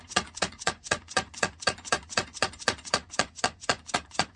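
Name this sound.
hammer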